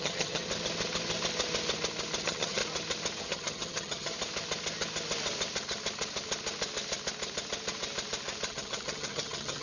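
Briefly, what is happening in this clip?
Single-cylinder Asaa stationary diesel engine running with a steady, even beat, powering a threshing machine as sheaves are fed in, with the machine's hum over it.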